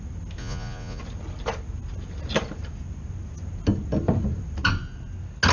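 Hand tools and metal suspension parts clinking and knocking, about six scattered strikes, the loudest near the end.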